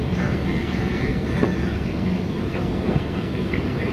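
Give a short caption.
Steady low rumble with a hum from a big container ship passing close by, with short high chirping calls scattered over it.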